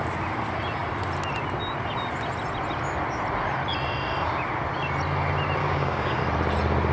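Steady low engine hum from a motor vehicle, growing louder from about five and a half seconds in, over a steady rushing outdoor noise, with a few faint high chirps.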